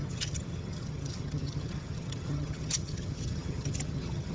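A few light clicks and taps as a kitchen knife and a plastic spice jar are handled, the sharpest about three seconds in, over a steady low rumble.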